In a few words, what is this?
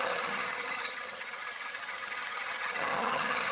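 car exhaust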